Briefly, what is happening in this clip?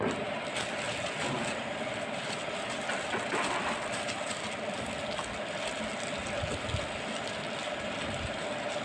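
A gloved hand mixing raw chicken in a glass bowl, with soft squelching and plastic-glove rustling, over a steady mechanical hum.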